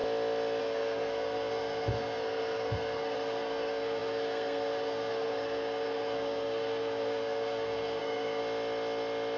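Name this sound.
air compressor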